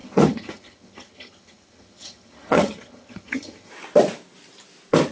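Partly filled plastic water bottles flipped and landing on a carpeted floor: four separate thuds, the first about a third of a second in and the rest a second or more apart.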